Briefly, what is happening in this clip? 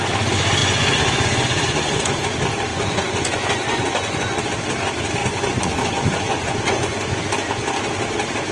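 Steady mechanical background hum, with a few faint sharp clicks of pliers working at the wires.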